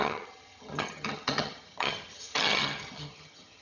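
Manual finger brake clanking as its bending leaf is worked through small incremental bends on a sheet-metal patch, with the sheet rattling. About five sharp metal clanks with short ringing, the loudest at the start and about two and a half seconds in.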